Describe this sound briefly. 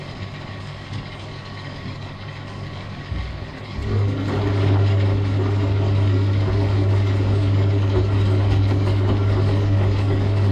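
Early-1970s V-Zug Adora 4 washing machine in its wash cycle.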